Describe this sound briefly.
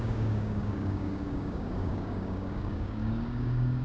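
Bass boat's outboard motor running at speed with water and wind noise.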